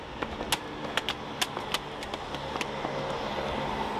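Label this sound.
footsteps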